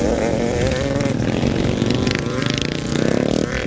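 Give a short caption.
Several vintage motocross motorcycles racing, their engines revving up and down with overlapping, wavering pitches as they pass.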